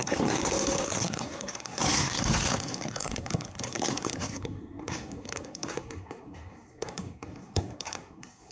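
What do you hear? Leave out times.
Handling noise: rustling and crinkling with clicks and knocks as the phone recording is picked up and moved against fabric.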